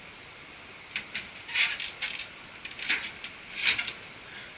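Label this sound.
copier parts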